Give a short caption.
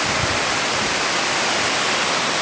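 Steady heavy rain pouring onto trees and foliage, a continuous loud hiss.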